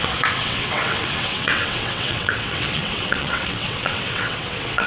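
Melted margarine sizzling steadily in a pan as sweetened condensed milk is poured into it, with a handful of sharp clicks scattered through the hiss.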